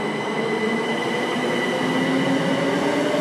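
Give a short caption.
c2c Class 357 Electrostar electric multiple unit on the move.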